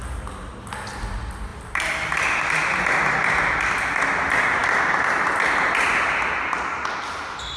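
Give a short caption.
Table tennis ball clicking off bats and the table in a rally.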